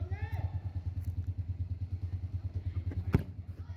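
A football kicked hard once, a sharp thud about three seconds in. Under it runs a steady low pulsing hum, with a player's shout near the start.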